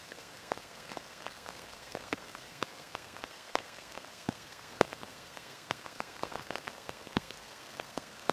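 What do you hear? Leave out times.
Steady rain hissing.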